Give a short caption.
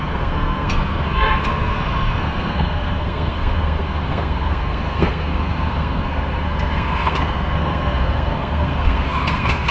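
Motorcycle riding along at steady speed: the engine runs evenly under a constant rush of wind and road noise.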